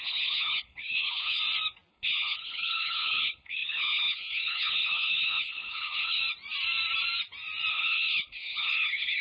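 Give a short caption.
Peregrine falcon chicks, about five weeks old, giving harsh, raspy food-begging screams at a feeding. The calls come in an almost unbroken chain of short bursts with only a couple of brief pauses.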